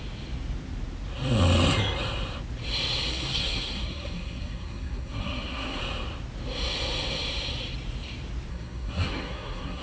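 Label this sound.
breathing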